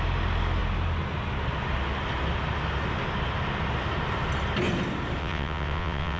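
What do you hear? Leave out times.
Heavy diesel truck engine idling steadily.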